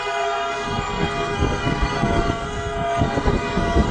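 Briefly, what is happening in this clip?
Remembrance sirens and horns sounding together in one long, steady, many-toned blare, the 9:05 signal marking Atatürk's death anniversary.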